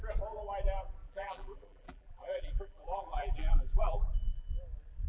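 People talking indistinctly, off the microphone, with a low uneven rumble underneath.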